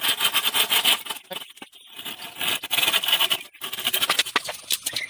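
Hand saw cutting through a green bamboo pole: quick rasping strokes in two runs, with a short break between them, then a few sharper clicks near the end.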